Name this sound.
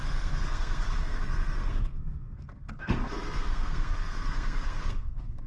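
car starter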